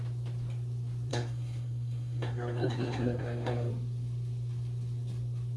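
A pot being stirred with a spoon, with a couple of sharp knocks of the spoon against the pot, over a steady low hum.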